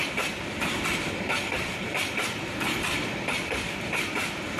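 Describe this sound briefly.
Bangladesh Railway intercity passenger coaches rolling past at speed, their wheels clacking over the rail joints in a steady, fast rhythm over a continuous rolling rumble.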